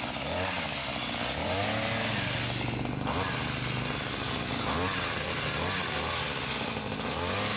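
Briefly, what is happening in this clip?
Petrol hedge trimmer's small two-stroke engine running at high revs.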